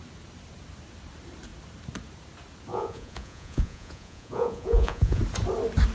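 Flame Point Siamese cat making several short chirping calls, starting about two and a half seconds in, mixed with low thumps and a few knocks as she plays on the carpet.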